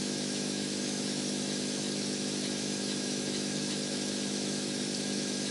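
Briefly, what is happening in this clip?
Steady machine-like hum made of several low tones, with a thin high tone and a constant hiss over it; it does not change at all.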